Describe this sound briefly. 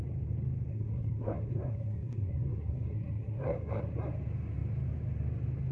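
Car engine running steadily, a low hum heard from inside the cabin.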